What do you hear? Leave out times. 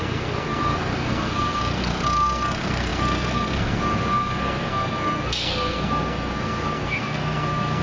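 Propane forklift engine running while the truck is driven.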